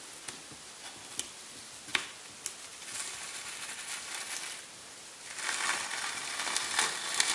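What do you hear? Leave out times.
Masking tape being peeled off the edges of a painted canvas: three long stretches of rough tearing and crackling, with scattered short ticks and crinkles between them.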